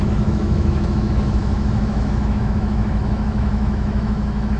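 A car's engine running steadily: a low drone with a constant hum.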